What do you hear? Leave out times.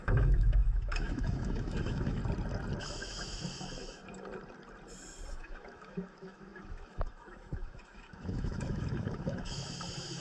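A scuba diver breathing underwater through a regulator.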